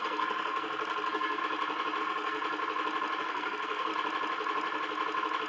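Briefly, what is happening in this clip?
Vevor 4500 high-pressure PCP air compressor running steadily while filling an air rifle's air cylinder toward 3,000 psi: a loud, even machine hum with a strong steady tone.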